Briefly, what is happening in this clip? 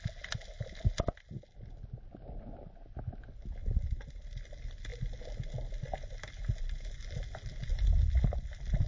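Underwater sound picked up by a diver's camera while swimming over a reef: water sloshing and gurgling against the microphone in irregular low surges, with scattered sharp clicks.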